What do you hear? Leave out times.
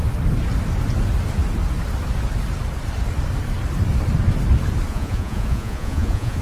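Steady rain with low thunder rumbling underneath, swelling and fading.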